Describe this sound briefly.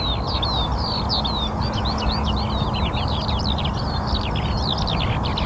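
Many small birds chirping at once in a dense, continuous chorus over a steady low hum.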